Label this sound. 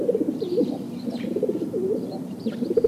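pigeon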